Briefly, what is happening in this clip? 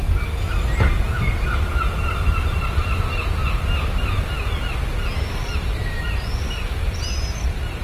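Birds singing and calling over a low background rumble.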